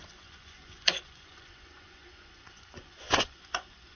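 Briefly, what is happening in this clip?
Needle-nose pliers clicking and scraping against the old shaft seal inside a Volvo Penta MD2030 raw water pump housing as it is worked loose. Four sharp, irregularly spaced clicks.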